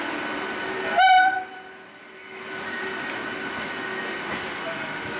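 Indian Railways EMU local train horn giving one short, very loud blast about a second in, over the steady hum of the electric train at the platform. After a brief dip, the train's hum and rumble carry on.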